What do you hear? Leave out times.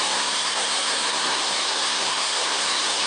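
Waterfall falling into its plunge pool: a steady, even rush of water, mostly hiss, with no change in level.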